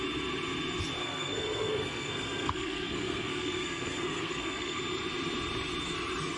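Shop vacuum running steadily: a rush of air with a steady high motor whine, its hose working around the spark plugs to clear debris from the engine.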